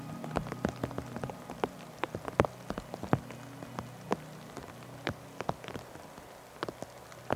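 Rain falling, with individual drops ticking sharply and irregularly close to the microphone over a soft wash of rain, slowly growing quieter.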